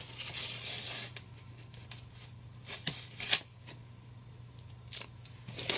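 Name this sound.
foam packaging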